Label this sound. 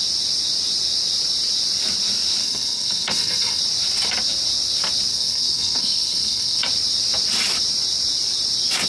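mallet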